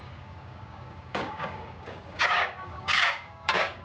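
Long metal stirring paddle knocking and scraping against a cast-iron pot while stirring chopped vegetables, about five strokes, each with a short metallic ring.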